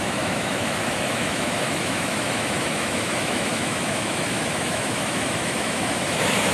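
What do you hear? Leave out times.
Floodwater of a monsoon-swollen waterfall rushing over rock ledges: a steady, even rush of water.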